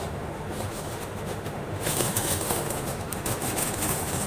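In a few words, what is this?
plastic packet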